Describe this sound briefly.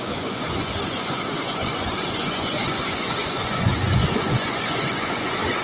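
Flooded mountain river rushing in turbulent whitewater, a steady noise with no let-up.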